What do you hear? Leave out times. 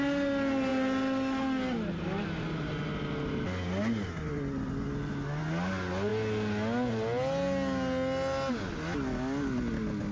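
Two-stroke mountain snowmobile engine under way.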